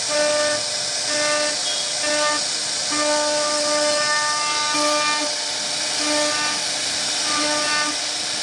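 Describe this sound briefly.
CNC router spindle whining at one fixed pitch while its cutter carves grooves into a wooden panel; the whine swells and fades in quick repeated pulses as the bit works through the ridged pattern, over a steady hiss from the cut.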